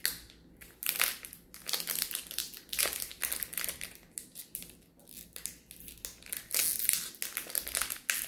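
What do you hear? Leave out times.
Foil booster pack wrapper crinkling as it is handled and torn open by hand, in irregular bursts with a few short pauses.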